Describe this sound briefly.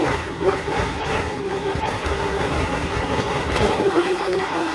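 Rally car engine revving hard, its pitch rising and falling through the gears, with a few sharp cracks early on.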